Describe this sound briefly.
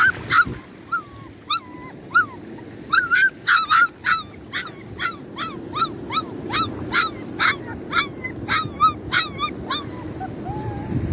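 A small puppy yelping.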